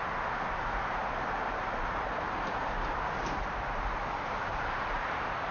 Husův kámen, Jižní spojka, Praha, Czechia - Friday Afternoon traffic on the Prague Ring Bypass
From the high vantage point of Husův Kamen (near Slatiny), I record the oceanic roar of the late Friday afternoon traffic on the main urban ring bypass (městský okruh) of Prague.